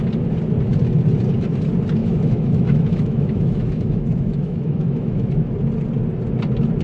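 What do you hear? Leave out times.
Kia Ceed SW's 1.5 T-GDI turbocharged petrol engine and tyres on an icy road making a steady low rumble of road noise during casual driving, with a few faint ticks.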